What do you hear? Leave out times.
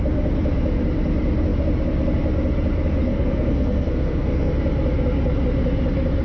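Riverboat's engine running with a steady low rumble and hum as the boat pulls away from the quay.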